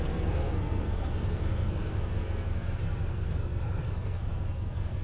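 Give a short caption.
Diesel-hauled train running, with the SM42 diesel locomotive at its head.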